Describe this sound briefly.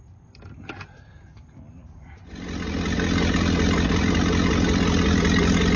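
A few faint ratchet clicks.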